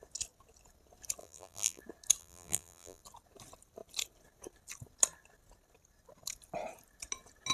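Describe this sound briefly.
A person chewing food close to the microphone.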